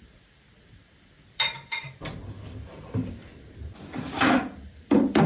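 A kitchen wall cabinet door is opened and things on its shelves are handled. A few light clicks come about one and a half seconds in, then a louder knock about halfway, and two sharp knocks near the end.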